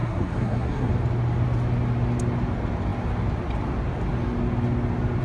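Steady electrical hum of high-voltage power transformers at a hydroelectric powerhouse: a low drone with a couple of fainter higher overtones, over a haze of background noise.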